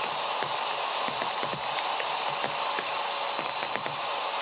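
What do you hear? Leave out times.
Steady hiss of rain falling, with scattered ticks of drops landing, over the even whir of an electric air pump inflating the beams of an air tent.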